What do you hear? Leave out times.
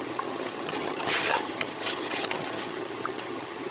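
Clear plastic blister packs on cardboard action-figure backing cards crinkling and clicking as they are handled and turned over.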